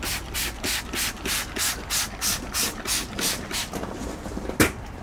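Trigger spray bottle pumped rapidly, about three quick hissing squirts a second, soaking freshly applied mastic in a brick expansion joint before it is tooled. The spraying stops about three and a half seconds in, and a single sharp click follows near the end.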